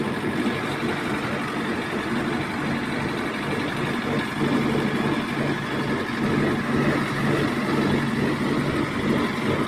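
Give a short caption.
A steady engine-like running sound.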